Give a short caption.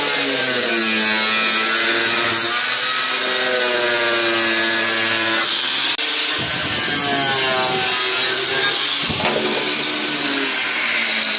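Angle grinder with a cutting disc running and cutting into a plastic headlight housing to free the lens.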